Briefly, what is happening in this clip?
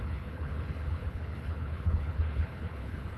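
Low rumbling and irregular thumps of handling noise on a handheld phone's microphone as it is carried along while walking.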